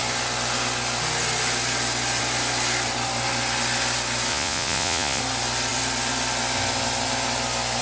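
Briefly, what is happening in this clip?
Woodland Mills HM122 portable bandsaw mill running, its gas engine driving the band blade through a 16 ft pine log. The engine note is steady.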